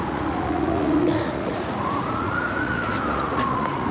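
A wailing siren, one tone slowly rising and falling in pitch, about one sweep every four seconds.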